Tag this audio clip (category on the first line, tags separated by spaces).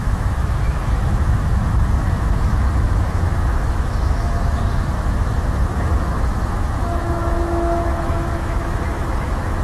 Soundscapes > Nature
phenological-recording natural-soundscape meadow nature soundscape raspberry-pi alice-holt-forest field-recording